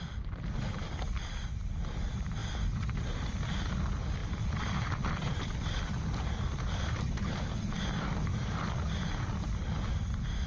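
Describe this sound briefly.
Wind buffeting the microphone of a camera riding along on a mountain bike descending a dirt trail, with tyre noise and a steady run of knocks and rattles from the bike over rough ground.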